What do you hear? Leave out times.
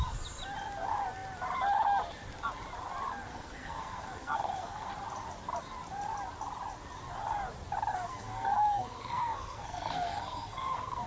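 Many birds calling at once, a busy overlapping chorus of honking calls. It grows louder and denser.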